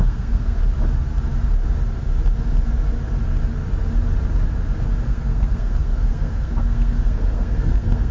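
A car on the move: steady low engine and road rumble.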